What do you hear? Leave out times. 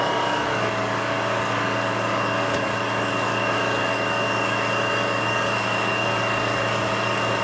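Old crawler hydraulic excavator running steadily as it swings and works its boom and bucket, with a steady high whine over the engine.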